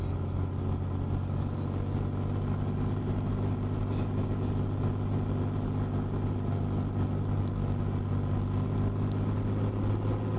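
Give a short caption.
A light aircraft's engine runs steadily at low power on the runway before takeoff, with slight shifts in pitch.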